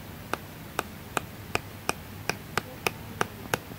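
Pages of a small scrapbook paper pad flicking off the thumb one after another as it is leafed through: faint, quick paper snaps, about three a second.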